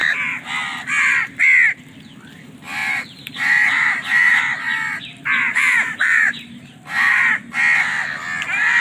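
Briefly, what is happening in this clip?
A flock of house crows cawing over food, many loud calls following one another and overlapping, with only brief pauses.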